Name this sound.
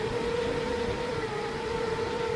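quadcopter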